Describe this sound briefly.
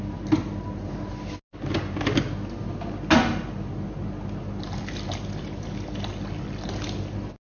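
Boiling water poured in a thin stream into a ceramic bowl of dried shiitake mushrooms, over a steady low hum, with a few sharp knocks of the bowl or tray.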